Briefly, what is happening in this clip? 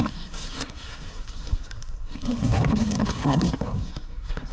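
Knife slitting the packing tape on a cardboard box, with irregular scrapes, clicks and rustling of the cardboard as the box is handled and its flaps are worked open.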